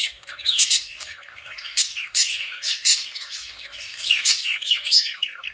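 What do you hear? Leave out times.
Budgerigar chattering and warbling: a rapid, continuous run of chirps and harsh squawks.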